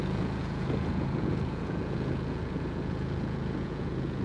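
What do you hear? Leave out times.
Engine of an Argo 8x8 Frontier amphibious ATV running steadily as it drives into a pond and churns through shallow muddy water.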